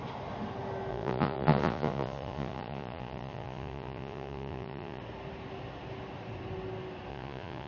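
Running sound of a Keikyu New 1000 series electric train car with a Mitsubishi SiC-VVVF inverter: a steady rumble of the wheels on the rails with a faint steady motor tone. About a second in, a short run of loud clacks as the wheels cross rail joints.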